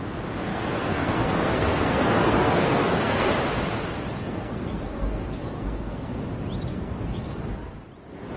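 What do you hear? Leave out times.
Ocean surf breaking and washing up the beach, a continuous hiss of waves.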